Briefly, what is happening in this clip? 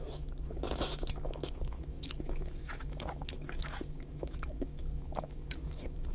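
Close-miked chewing of lasagna: moist mouth sounds with many small, irregular clicks. A faint steady low hum runs underneath.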